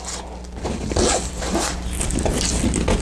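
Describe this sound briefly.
Scratchy rustling and scraping as small paper backing strips from double-sided tape are picked up off a black fabric panel.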